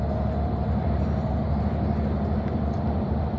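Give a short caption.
Steady low engine and road rumble of a bus heard from inside the cabin while riding, with faint steady whining tones above it.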